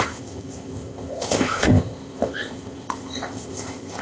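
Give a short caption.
A cat batting and pawing at a stainless-steel fridge door: a series of irregular knocks and thumps against the door.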